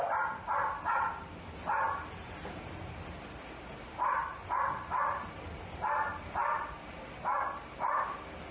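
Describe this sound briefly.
A dog barking repeatedly, in runs of two to four sharp barks separated by short pauses.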